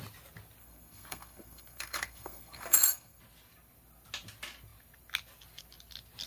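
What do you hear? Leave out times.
Snips cutting open a plastic blister pack.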